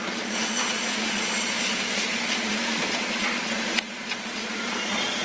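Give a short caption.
Factory machinery in a frozen-tuna processing plant, running with a steady hum and a hiss, with occasional sharp knocks and clatter.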